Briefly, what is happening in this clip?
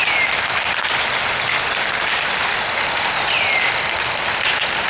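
Outdoor woodland sound picked up by a trail camera: a steady hiss under a thin, constant high tone.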